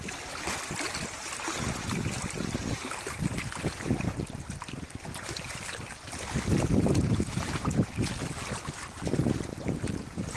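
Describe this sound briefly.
Small wind-driven waves lapping and washing against rocks at the water's edge.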